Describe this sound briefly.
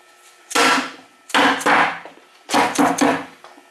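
Muncie 4-speed tail housing being handled against the midplate and case.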